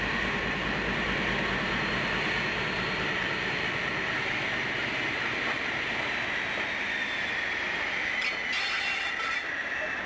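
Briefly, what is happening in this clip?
Class 56 diesel-electric locomotive with a 16-cylinder Ruston-Paxman engine working under power as it hauls loaded coal hoppers, growing steadily louder as it comes closer. High-pitched wheel squeal from the curve rides over it.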